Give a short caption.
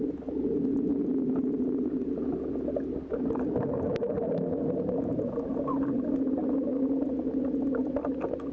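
Underwater sound picked up by a submerged camera: a steady low drone with fine crackling clicks throughout.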